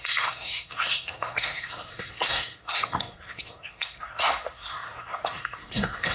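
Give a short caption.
Irregular crunching and crackling clicks.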